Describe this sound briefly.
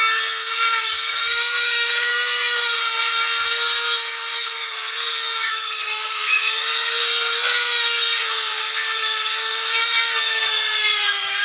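Dremel rotary tool with a flap-wheel sanding attachment running steadily, grinding powder coat out of the ball-joint bore of a powder-coated A-arm.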